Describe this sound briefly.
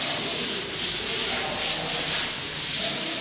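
Chalkboard duster scrubbing across a chalkboard in rapid back-and-forth strokes, a rhythmic rubbing hiss as the chalk writing is erased.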